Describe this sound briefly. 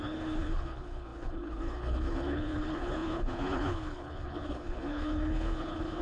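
Dirt bike engine running under way, its pitch rising and falling again and again with the throttle, over a low rumble.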